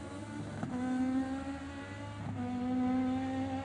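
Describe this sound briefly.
Peugeot 306 rally car engine revving hard. Its note falls away as it slows for a corner.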